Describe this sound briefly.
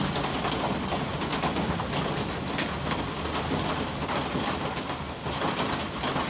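Thunderstorm: steady heavy rain hissing on the street and cars.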